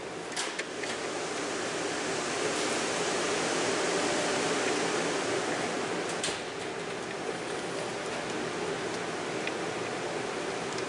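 Steady rushing noise of workshop background, a little louder in the middle, with a few sharp clicks as parts are handled.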